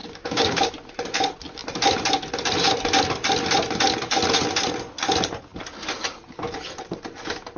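Singer 31K15 treadle-driven industrial sewing machine stitching upholstery leather at a slow, foot-controlled speed: a steady run of rapid mechanical clicks over a faint hum, easing off for a couple of seconds past the middle and picking up again near the end.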